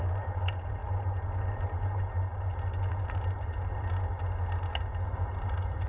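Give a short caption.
Wind buffeting a handlebar-mounted GoPro's microphone on a moving bicycle, a loud steady low rumble, with scattered clicks and rattles from the bike and camera mount shaking over the road surface.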